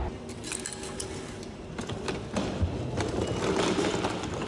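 Station automatic ticket gate taking a paper ticket: a few sharp mechanical clicks, then a louder clack about two and a half seconds in, over the hum of station noise.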